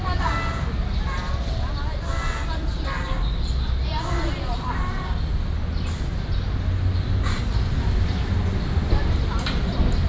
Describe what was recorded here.
Walking in the Park, Traffic sound, The plane flew through, sound of birds